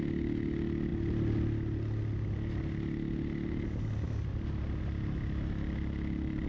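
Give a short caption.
Royal Enfield Continental GT 650's 648 cc parallel-twin engine running loud and steady under way.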